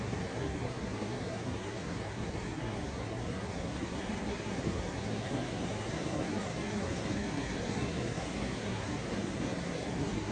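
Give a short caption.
Ocean surf breaking and washing up a sandy beach, a steady rush of noise.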